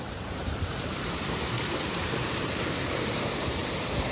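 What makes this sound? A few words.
stream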